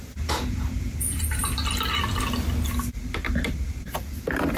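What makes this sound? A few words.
toy coffee maker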